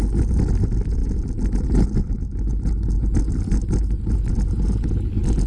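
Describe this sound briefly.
Steady low rumble of riding a bicycle on a dirt trail: wind buffeting the camera microphone along with the tyres rolling over the packed earth, unbroken and without any sudden events.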